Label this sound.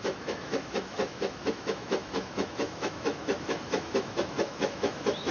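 steam locomotive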